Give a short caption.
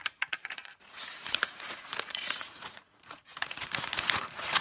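Brown kraft packing paper being crumpled, rustled and torn as it is pulled from a parcel.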